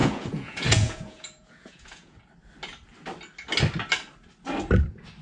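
About five sharp metal knocks and clunks, the loudest about half a second in followed by a brief ringing tone. This is the cast-iron ram of a Bridgeport vertical mill being shifted on the turret's dovetails.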